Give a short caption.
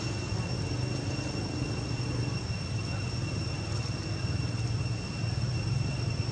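Steady background noise: a low rumble under a constant high-pitched whine.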